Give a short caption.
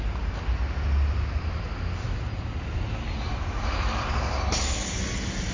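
City street traffic with a steady low rumble of passing vehicles.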